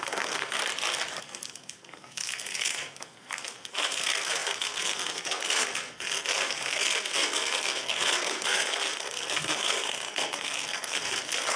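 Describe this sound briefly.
Clear plastic bag being crinkled and pulled off a rifle scope.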